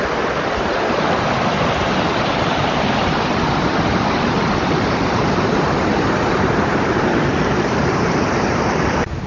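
Steady rush of stream water flowing over rock, cutting off abruptly near the end.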